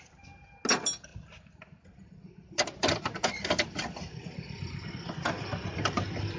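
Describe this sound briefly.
Hands handling plastic wiring connectors and rubber vacuum hoses in a car engine bay.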